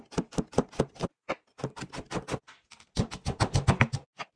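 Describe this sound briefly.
A kitchen knife chopping vegetables on a wooden cutting board in quick, even strokes.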